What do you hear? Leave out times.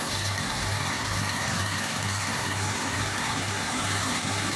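Fiat 480 tractor's diesel engine running steadily under load, driving a wheat thresher through its PTO shaft, with the thresher's own running noise on top.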